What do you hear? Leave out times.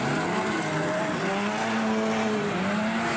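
Street stock racing sedans' engines lapping a dirt speedway oval. Several cars can be heard at once, their engine notes rising and falling again and again as they come off and back onto the throttle.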